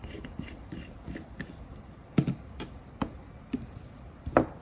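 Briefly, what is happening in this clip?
Nail polish bottles and a clear stamper being handled and set down on a hard tabletop.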